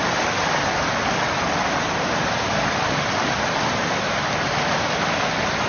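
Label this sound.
noise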